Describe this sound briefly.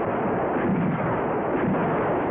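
Sustained gunfire in a western shootout: many pistol and rifle shots in quick, overlapping succession.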